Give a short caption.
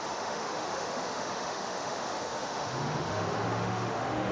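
Steady hiss of road traffic.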